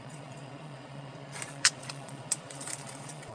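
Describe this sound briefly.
Small plastic supplement packets and bags being handled: faint crinkling with a few sharp clicks, over a steady low hum.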